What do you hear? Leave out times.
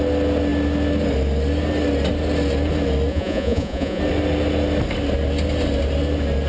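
Case 580 Super M backhoe's diesel engine running steadily under hydraulic load.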